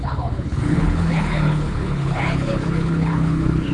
Wenzhou Park, Da’an Dist. - A group of old woman in the park
A group of old woman in the park
Zoom H4n+ Soundman OKM II